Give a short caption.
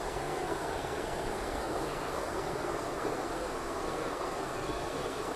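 Creek water running steadily over a shallow riffle.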